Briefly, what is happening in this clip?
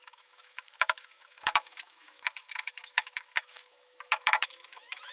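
Wooden frame pieces, metal pins and steel rods handled on a workbench: scattered wooden knocks and light metallic clinks, a few of them sharp, louder taps, over a faint steady hum.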